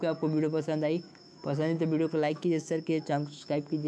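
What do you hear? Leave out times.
A man speaking in Hindi in three short stretches with brief pauses, over a faint steady high-pitched whine.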